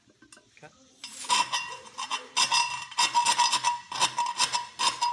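A hand tool scraping rapidly around the freshly cut hole in a 3-inch steel exhaust pipe, cleaning up the cut edge; the pipe rings at a steady pitch under the strokes. The scraping starts about a second in.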